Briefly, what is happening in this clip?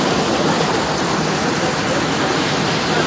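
Fast-flowing muddy floodwater rushing down a flooded street, a steady loud rush of water.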